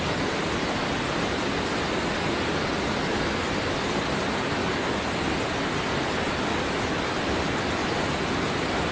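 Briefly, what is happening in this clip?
Steady, even rushing noise of car-factory machinery and air.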